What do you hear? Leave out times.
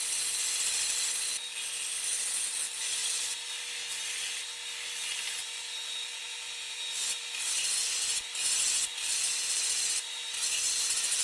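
Stationary bench belt sander running with a steady hum while the edges and corners of a wooden canoe paddle blade are sanded against the belt.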